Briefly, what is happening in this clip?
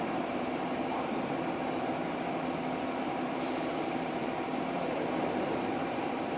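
A JR 201 series electric train stands at the platform with its equipment humming steadily.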